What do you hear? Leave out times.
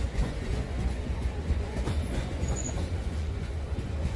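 Freight wagons of a pig-iron train rolling past close by: a steady low rumble of steel wheels on rail with a running clickety-clack of wheels over rail joints.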